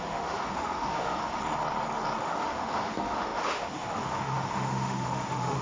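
Fidget Peg Top gyro toy top whirring steadily as it spins upright on a wooden tabletop, its internal gyro wheel running. A light click comes about three and a half seconds in.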